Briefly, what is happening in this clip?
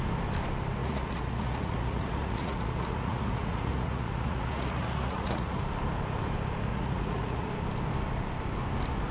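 Motorbike riding along a road: the engine runs steadily under a constant rush of wind and road noise, with a few brief swells, likely other traffic going by.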